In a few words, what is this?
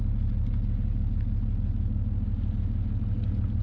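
engine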